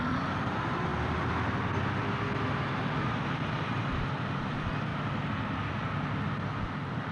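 Crawler bulldozer's diesel engine running as the machine works, a dense steady mechanical noise whose pitch rises a little near the end.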